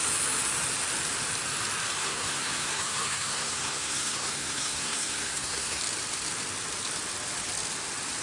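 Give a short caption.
Märklin H0 model trains running on metal M-track: a steady whirring hiss of small electric motors and wheels rolling over the rails.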